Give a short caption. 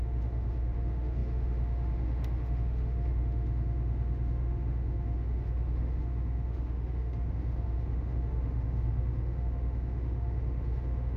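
Semi truck's diesel engine and road noise heard from inside the cab while driving on the highway.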